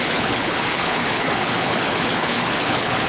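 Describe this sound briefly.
Steady rushing noise of fans and air handling from the equipment in a synchrotron experimental hall, with a faint steady hum.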